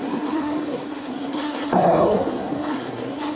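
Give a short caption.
Cold-forming plate bending machine pressing a steel hull plate between its rollers.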